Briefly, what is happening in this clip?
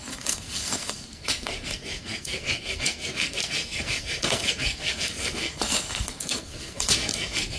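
Dry wood crackling and snapping: many small, sharp, irregular cracks.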